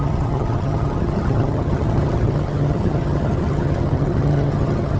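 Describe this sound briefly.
Cessna's single-engine piston engine and propeller at full takeoff power during a soft-field takeoff roll on a grass strip, heard from inside the cockpit.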